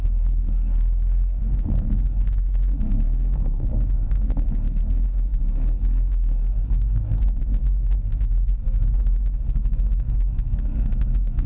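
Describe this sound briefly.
ATV engine running steadily while riding over a rough muddy dirt trail, with a constant low rumble and scattered knocks from the bumps, picked up close by a camera mounted on the quad's front.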